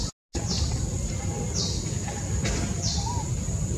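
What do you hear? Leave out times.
Outdoor ambience.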